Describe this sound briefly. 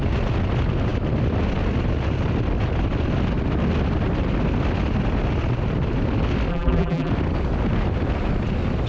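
Wind buffeting the microphone of a moving motorcycle, over a steady rush of engine and road noise.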